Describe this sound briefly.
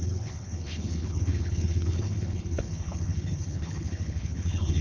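A vehicle engine idling close by: a steady low rumble with a fast, even pulse.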